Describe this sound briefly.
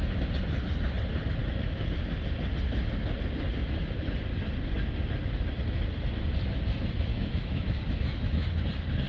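Freight train cars (boxcars, tank cars and covered hoppers) rolling past close by: a steady, heavy rumble of steel wheels on the rails.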